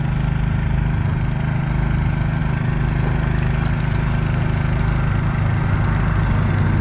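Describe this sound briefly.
Steady engine drone from a slow-moving pickup truck towing a water-tank sprayer trailer that wets down recycled asphalt millings, with a constant hiss over it.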